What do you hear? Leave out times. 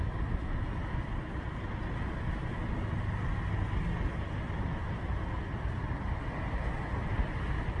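Motor scooter riding in city traffic, heard through a helmet-mounted camera: steady wind rumble on the microphone over the scooter's engine and the surrounding cars.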